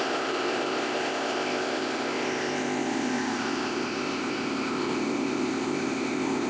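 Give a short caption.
Diesel engine of a ready-mix concrete truck running steadily, with an even, unchanging pitch.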